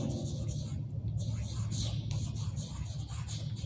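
Chalk writing on a blackboard: a run of short, quick chalk strokes as a word is written out.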